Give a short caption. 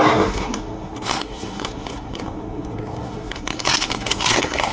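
Plastic shrink-wrap and foil card packs crinkling and tearing as a sealed hobby box of trading cards is unwrapped and emptied. The crackling comes in irregular bursts, with sharp knocks and clicks between them.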